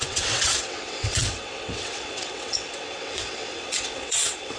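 Small side cutters snipping through nylon zip ties on a filament spool: a few sharp snips, the loudest just before the end, with light handling noise between them.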